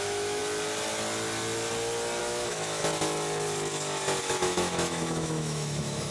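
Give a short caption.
Third-generation Chevrolet Camaro making a dyno pull on a chassis dynamometer: the engine runs steadily.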